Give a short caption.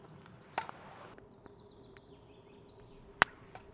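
Wood campfire crackling.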